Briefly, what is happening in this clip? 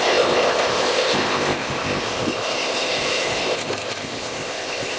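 F-16 jet engine idling on the ramp: a loud, steady rush with a steady high turbine whine over it.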